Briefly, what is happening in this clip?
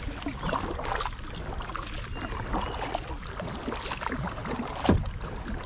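Kayak paddling: paddle blades dipping and splashing in the river water, dripping, with occasional sharp knocks.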